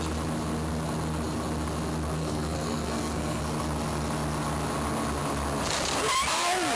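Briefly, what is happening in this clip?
Cabin drone of a Dash 8-300's two Pratt & Whitney Canada PW123 turboprops and propellers: a loud, steady roar with a low, even hum of propeller tones that holds without change.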